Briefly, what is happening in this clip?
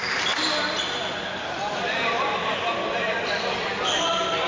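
Indistinct chatter from players and onlookers in a sports hall.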